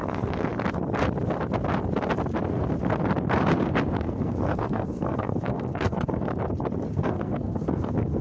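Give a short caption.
Wind buffeting the microphone, a steady noise throughout, with crackling rustles of dry, rough grass being pushed through.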